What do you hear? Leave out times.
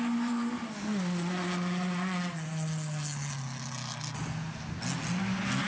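Rally car engine revving hard on a grass stage. Its note climbs and drops sharply several times as it changes gear and lifts off for corners.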